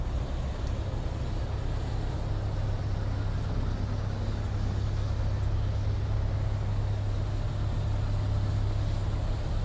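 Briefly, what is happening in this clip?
Engine of a heavy vehicle running close by.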